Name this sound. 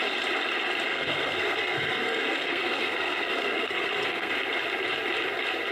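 applause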